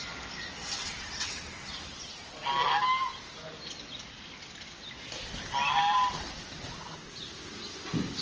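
Domestic geese honking: two loud honks about three seconds apart, the second a little longer. A brief low knock near the end.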